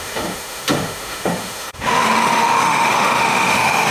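A couple of knocks, then a small electric spice grinder switched on about halfway through, running at a steady whine for about two seconds before cutting off.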